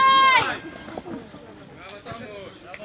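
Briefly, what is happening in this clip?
Players shouting to one another across an outdoor football pitch.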